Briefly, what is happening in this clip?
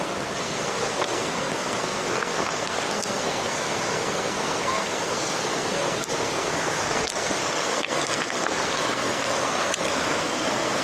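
River water rushing steadily over a line of rocks in shallow rapids.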